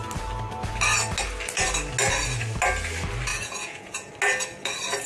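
Steel spoon scraping and clinking against a stainless steel pan, stirring dry-roasting sesame seeds, urad dal and dried red chillies. The strokes are irregular and start about half a second in.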